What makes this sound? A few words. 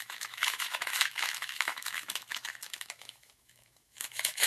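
card pack wrapper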